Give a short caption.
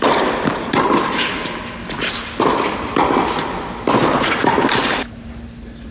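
Tennis doubles rally.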